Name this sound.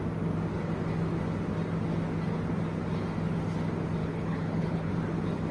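bowl clink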